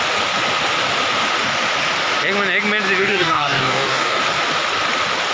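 Fast mountain stream rushing over rocks: a steady, even rush of white water.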